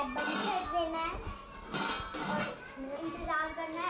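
A young child talking, with stainless steel cookware clinking sharply as a steel lid and pot are handled, once about half a second in and again at about two seconds.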